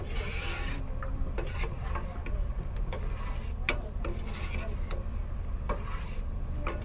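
A ladle scraping and rubbing against the bottom and sides of a stainless steel pot while stirring a green jelly mixture, a rasping stroke about every second and a half, with a sharp metal click about three and a half seconds in.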